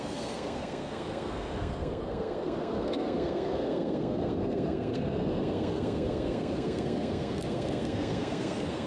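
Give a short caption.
Ocean surf washing up the beach, with wind on the microphone.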